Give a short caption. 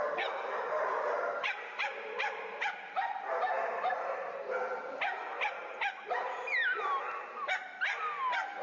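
Two puppies yipping and barking almost without pause as they play-fight.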